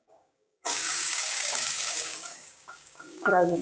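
Chopped onion tipped into hot ghee already holding cumin, garlic and chili: a sudden loud sizzle about a second in that dies down over the next second and a half.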